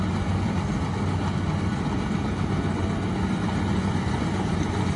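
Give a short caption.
Kubota DC-70 Plus combine harvester running steadily as it cuts and threshes rice: a constant low diesel engine hum with an even machinery noise over it.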